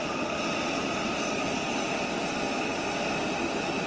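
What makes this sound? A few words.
gas burner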